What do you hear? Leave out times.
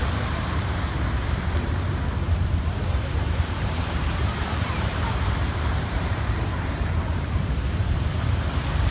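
Steady rushing and splashing of many fountain water jets, with a low rumble underneath.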